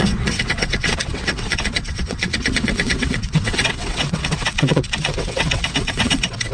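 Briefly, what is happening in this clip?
Hand ratchet clicking in rapid runs as the bolts holding the front wheel hub assembly are worked loose.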